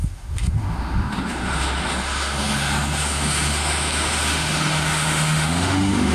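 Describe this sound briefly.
Outboard motor running at speed.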